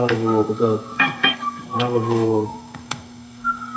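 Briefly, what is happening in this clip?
Metal spatula clicking and scraping against a skillet of frying pancakes, over a steady low hum. A person whistles a tune in short phrases, with a few brief murmurs of voice.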